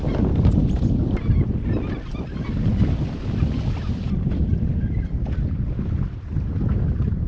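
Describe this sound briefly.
Wind buffeting the microphone and water slapping against the hull of a drifting jet ski, with seabirds calling from a nearby feeding flock.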